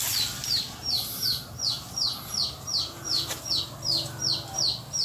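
A bird chirping steadily: a run of short, high notes, each falling in pitch, repeated about three times a second.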